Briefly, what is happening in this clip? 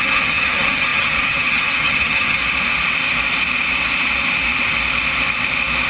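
RC jet model's turbine running at steady power in flight, a constant whine under the rush of airflow, heard from a camera mounted on the airframe.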